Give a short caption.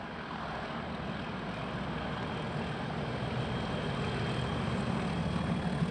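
Two Class 37 diesel locomotives, with English Electric V12 engines, working hard under power as they approach and pass, growing steadily louder into a heavy engine drone.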